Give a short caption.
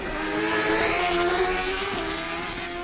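Two sport motorcycles, a Suzuki GSX-R1000 and a Honda CBR1000RR, accelerating flat out on a drag strip.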